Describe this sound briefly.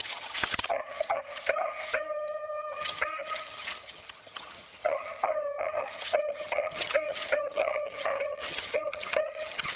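Beagles baying on scent in runs of short, repeated yelps.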